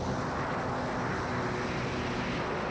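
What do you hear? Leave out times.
1993 Kawasaki 650SX stand-up jet ski's two-stroke twin engine running at a steady pitch while under way, with the rush of water and wind rising and falling over it.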